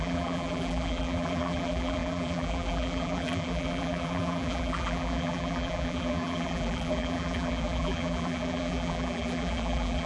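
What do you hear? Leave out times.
A steady mechanical hum from a running machine, with several steady tones over a low rumble, and a few faint ticks.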